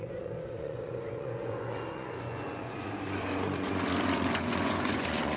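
Two Van's RV-4 light aerobatic aircraft flying past in formation, their piston engines and propellers growing louder towards the middle, with the engine note falling in pitch as they go by.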